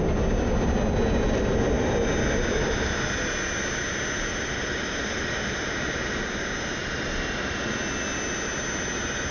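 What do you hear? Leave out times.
Jet aircraft engines at takeoff.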